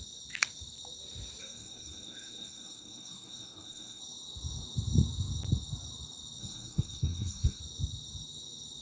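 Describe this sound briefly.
Steady chirring of a cricket chorus at night.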